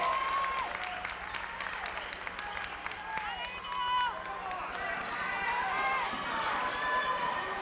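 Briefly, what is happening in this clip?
Basketball game sound on a gym floor: players running and a ball bouncing, with short squeaks of sneakers on the hardwood, under the chatter and shouts of the crowd in the stands. A steady low hum from the VHS recording runs beneath it.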